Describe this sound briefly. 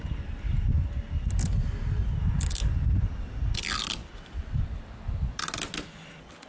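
Protective plastic film being peeled off a new clear acrylic sailboat hatch lens: a quick run of sharp crackles and snaps.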